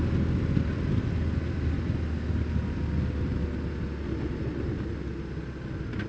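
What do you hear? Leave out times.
BMW R1150GS's 1130 cc boxer-twin engine running steadily while riding.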